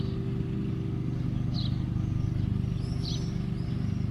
Rencurel, Frankrijk - Bonjour
While standing near the church of Rencurel, a biker is passing by. Church bells are ringing and a local decides to shorten the grass. (Recorded with ZOOM 4HN)
France, 3 July 2013, 17:00